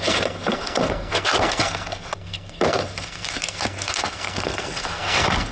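Cardboard packaging being unboxed by hand: a box slid out of its sleeve, flaps pulled open and a paper wrap handled. It makes an irregular run of scrapes, taps and crinkles, with sharper snaps about two and a half seconds in and near the end.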